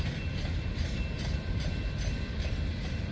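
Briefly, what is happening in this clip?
A CSX freight train of open hopper cars rolling steadily past, with a deep rumble of wheels on rail.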